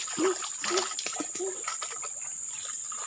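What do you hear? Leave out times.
Forest insects making a steady high drone.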